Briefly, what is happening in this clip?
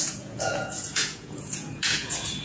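Shells of hard-boiled eggs being cracked and picked off by fingers: faint, irregular small crackles and clicks.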